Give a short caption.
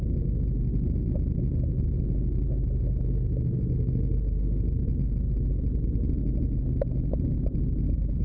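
Muffled, steady low rumble of water in a sardine bait tank, heard through a camera held underwater, with a few faint ticks.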